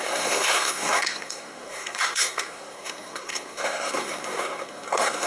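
A blade cutting open the packing tape on a cardboard box: irregular short scrapes and clicks, with a sharper snap about two seconds in.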